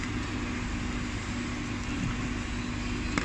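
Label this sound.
paper wrapper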